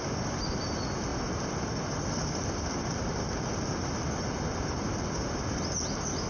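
A few faint, short, high, thin calls of tits over a steady outdoor hiss, and a sharp click near the end.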